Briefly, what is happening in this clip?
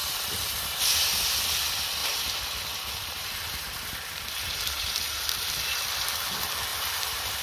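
Batter pancake frying on a hot iron tawa.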